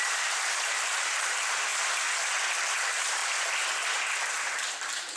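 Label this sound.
applause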